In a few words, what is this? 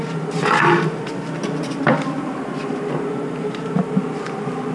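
kick scooter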